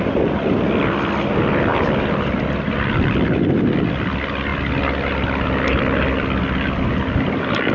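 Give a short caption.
De Havilland Tiger Moth biplanes' four-cylinder Gipsy Major piston engines droning steadily in flight, swelling and fading a little as the aircraft pass.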